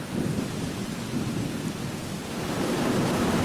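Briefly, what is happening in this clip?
Wind gusting across the microphone.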